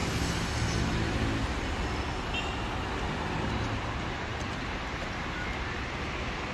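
City street traffic: passing cars' engines and tyres make a steady noise. One vehicle's low engine hum stands out in the first two seconds.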